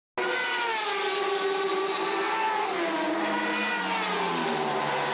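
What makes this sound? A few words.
motorcycle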